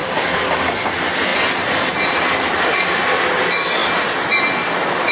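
Bi-level passenger train cars passing at speed close by: a steady rush of steel wheels on rail. A few faint, short squeals come in over the second half.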